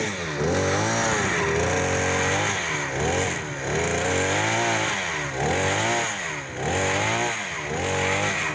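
Petrol-powered earth auger engine revving up and down over and over as it drills holes in the ground.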